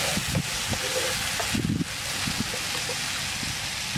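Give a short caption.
Pieces of beef sizzling in a frying pan as they are stir-fried, with a wooden spatula scraping and knocking against the pan; the sizzle is loudest early on and settles to a steady hiss. A few knife chops on a wooden cutting board come before the sizzling starts.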